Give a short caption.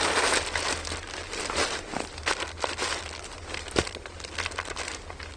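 Rustling and crinkling of cloth and burlap as a burlap rucksack is hoisted onto the back and settled on the shoulders, with a few small sharp knocks.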